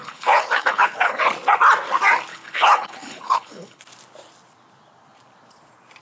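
A dog barking repeatedly in a quick run of loud barks, which stops about three and a half seconds in.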